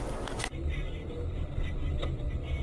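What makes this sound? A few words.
car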